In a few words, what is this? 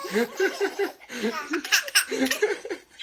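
baby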